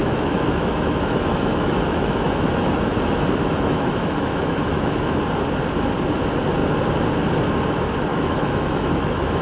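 A car's road and engine noise heard from inside the cabin while cruising, a steady low rumble that does not change.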